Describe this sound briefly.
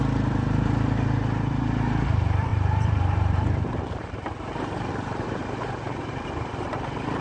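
Small motorbike engine running steadily at road speed, heard from the pillion seat.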